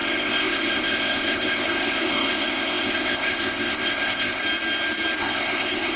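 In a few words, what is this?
CNC router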